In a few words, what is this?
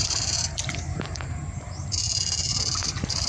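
electrofishing device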